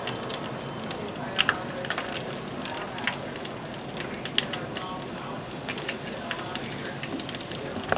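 Breaded cauliflower pieces frying in a small pan of hot oil: a steady sizzle full of fine crackling pops.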